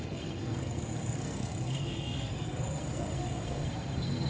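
Busy street noise: steady traffic with a low, constant engine hum underneath and a few faint high tones over it.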